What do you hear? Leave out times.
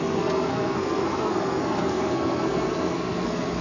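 Steady engine and rolling noise inside the cabin of a Boeing 737-400 as it slows down the runway just after touchdown. Its CFM56 turbofans and the wheels make a dense, even rumble.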